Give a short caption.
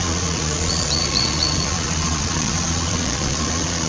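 Steady low rumble of outdoor night background noise, with two runs of four quick, high chirps.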